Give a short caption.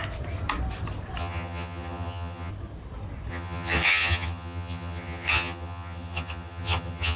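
Scattered sharp metallic clicks and taps from handling a steel pot-style fishing magnet and fitting a screwdriver into its centre bolt.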